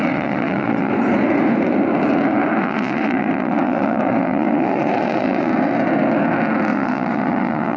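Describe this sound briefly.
Avro Vulcan bomber's four Rolls-Royce Olympus turbojets passing overhead in a flying display: loud, steady jet noise.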